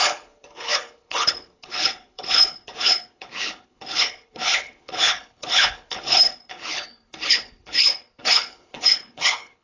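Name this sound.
metal file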